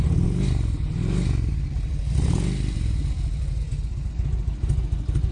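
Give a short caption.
A 2004 Harley-Davidson Road King Custom's carbureted Twin Cam 88 V-twin fires up through aftermarket true-dual exhaust pipes, with the carburetor jetted to suit them.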